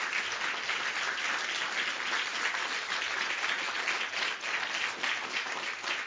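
Audience applauding steadily, many hands clapping together.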